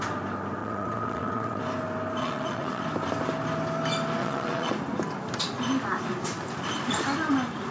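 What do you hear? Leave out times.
A route bus's diesel engine pulling away from a stop.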